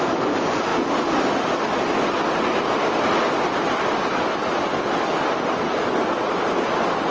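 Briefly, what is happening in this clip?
Moscow Metro 81-717.5/714.5 subway car running between stations, heard from inside the car: a loud, steady rumble of the wheels on the rails and the running gear through the tunnel.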